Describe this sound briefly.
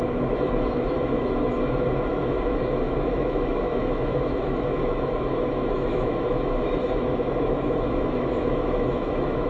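Indoor vertical wind tunnel running: a loud, steady rush of air through the flight chamber, with a constant hum of several tones from the fans underneath.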